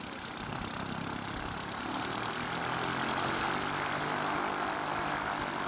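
Small single-engine propeller biplane's piston engine running as the plane taxis past on grass, growing louder toward the middle and easing a little near the end.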